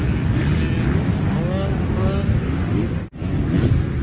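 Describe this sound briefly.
Motocross dirt bike engines on the track, revving up and falling away over and over as the riders accelerate and shift.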